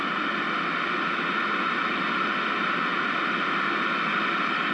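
1968 RCA Victor KCS160 tube portable TV's speaker hissing loud, steady static, with no station coming in.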